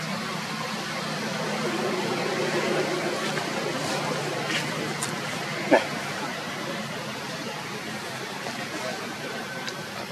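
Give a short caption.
Indistinct human voices in the background over a steady outdoor hum.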